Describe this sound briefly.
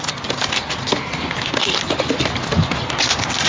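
Fresh bamboo shoot being peeled by hand: its tough outer sheaths tearing and crackling as they are pulled off, in irregular strokes with short pauses between.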